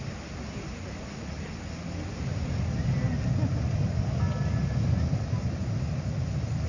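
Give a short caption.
A large metal Cyr wheel rolling and spinning on stone paving, a low rumble that swells and eases as the wheel speeds up and slows.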